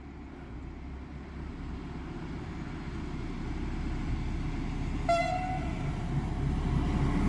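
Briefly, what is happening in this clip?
Diesel locomotive.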